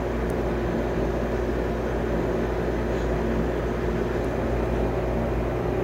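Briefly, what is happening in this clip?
Steady low background hiss and hum with no distinct sounds: room tone.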